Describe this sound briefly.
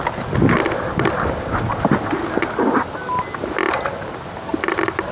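Footsteps on dirt and twigs with gear creaking and rattling as someone walks, a few short crackling scuffs standing out over a quiet background.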